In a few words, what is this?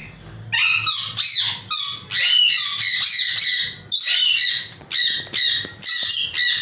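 parrot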